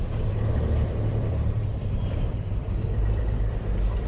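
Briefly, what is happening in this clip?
Semi truck's diesel engine heard from inside the cab, a loud low rumble whose pitch steps up and down as the truck pulls away and changes gear, with a high whistle rising and falling a few times with the throttle.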